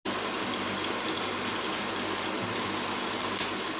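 Hot cooking oil sizzling steadily in a frying pan, with a few faint ticks near the end.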